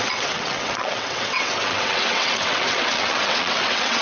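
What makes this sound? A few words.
frying food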